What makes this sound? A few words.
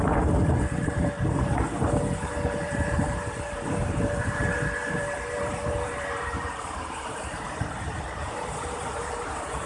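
wind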